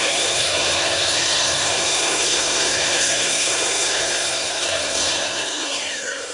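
DeWalt drop saw (mitre saw) cutting through a timber board, a loud steady whine and rasp of blade in wood. About six seconds in the motor winds down with a falling whine.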